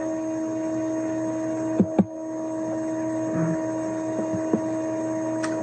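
Steady electrical hum with a few fixed tones, carried on the webinar's audio feed. Two sharp clicks about a quarter of a second apart come about two seconds in.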